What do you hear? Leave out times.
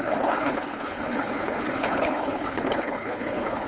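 OO gauge model train running on its garden track, heard from on board: a steady whirr of the motor and wheels on the rails, with a few sharp clicks.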